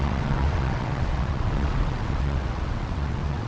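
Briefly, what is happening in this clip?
Wind buffeting the microphone over the steady hum of city traffic.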